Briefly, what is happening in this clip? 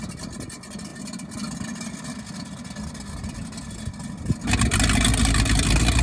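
Supercharged big-block Mercury V8 in a ski boat idling.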